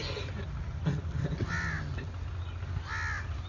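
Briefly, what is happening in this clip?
Crow cawing: a few short, harsh calls.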